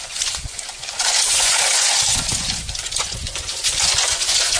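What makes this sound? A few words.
leaves rustling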